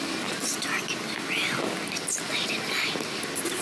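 Young voices whispering the words of a story very softly, at pianissimo.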